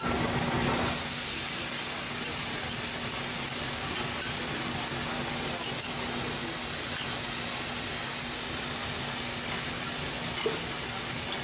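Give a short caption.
Bean sprouts sizzling on a hot teppanyaki griddle.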